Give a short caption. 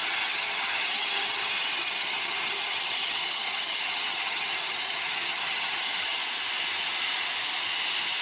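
Rolls-Royce RB211-524GT turbofan on a Boeing 747-400 running loudly at raised power during a ground engine run for an air-flow test, a steady high whine over the roar.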